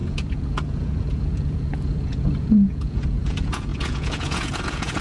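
Steady low hum of a car running while parked, with scattered small clicks and rustles. A short voiced 'mm' comes about two and a half seconds in.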